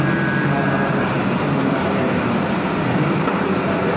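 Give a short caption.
CNC machining centre roughing aluminium with a 16 mm four-flute carbide end mill at 12,000 rpm, running steadily with flood coolant spraying.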